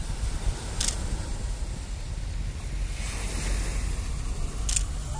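Wind noise on the microphone over the wash of small waves breaking on a sandy shore, the surf swelling briefly about two-thirds of the way through. Two short sharp clicks, about a second in and near the end.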